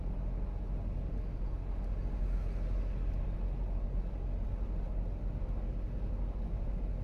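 Steady low road rumble of a car driving at speed, heard from inside the cabin.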